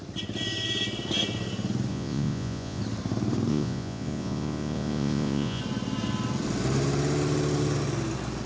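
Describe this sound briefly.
Alexandria Raml tram running past at close range, its motors and wheels on the rails giving a steady mechanical hum, mixed with street traffic.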